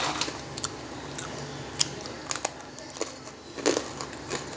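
Crisp fried gram-flour pepper kara sev crunching, with irregular snaps and crackles. It is the crunch of sev fried properly crisp.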